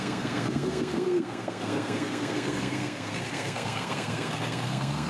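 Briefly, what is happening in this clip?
Nissan Patrol Y60 4x4 engine revving under load as it climbs a muddy, rutted track.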